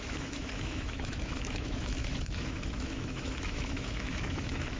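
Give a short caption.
Mountain bike being ridden on a dirt trail, heard from a camera mounted on the bike or helmet: a steady rumble of tyres over dirt and stones mixed with wind on the microphone, and frequent small rattles and clicks from the bike.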